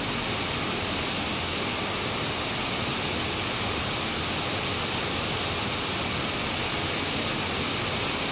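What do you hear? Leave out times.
Steady rain falling on a flooded court with standing water, an even hiss with no single drops or other events standing out.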